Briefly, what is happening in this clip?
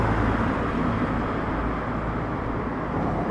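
Street traffic noise: a steady wash of road noise that swells several times as vehicles pass.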